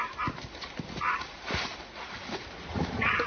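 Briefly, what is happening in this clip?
Elephant seals calling on the beach.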